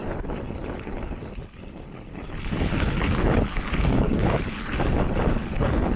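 Loud wind buffeting the microphone of a mountain bike riding fast down a gravel track, mixed with the rumble of the tyres on the loose surface. It eases for a moment about two seconds in, then picks up again.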